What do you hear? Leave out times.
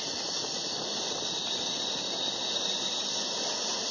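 Passenger train coach running through a railway tunnel: a steady loud rumble of wheels on rails.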